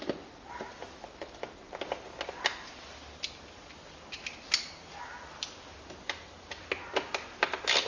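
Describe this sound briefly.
Torx T25 screwdriver driving the self-tapping screws into the plastic air filter housing cover: scattered clicks and taps of the tool against the plastic.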